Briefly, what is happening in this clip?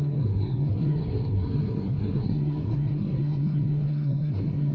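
Cabin drone of a turboprop airliner in flight: a steady low hum from the engines and propellers with a thin, constant high whine.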